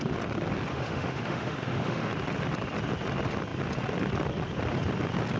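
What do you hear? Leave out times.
Steady road and wind noise of a car driving on a wet road, with tyre hiss and wind buffeting the microphone.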